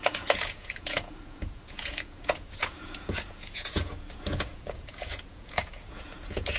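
Irregular light clicks and taps of a handheld tape-runner adhesive dispenser being pressed and pulled across small folded paper spacers on a cutting mat, with paper handling in between.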